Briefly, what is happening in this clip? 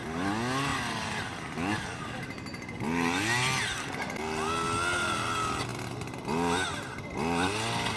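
Two-stroke petrol earth auger's engine drilling planting holes.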